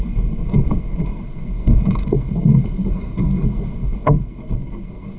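Sea water sloshing around a small outrigger fishing boat while a handline is worked, with a few sharp knocks of gear against the hull.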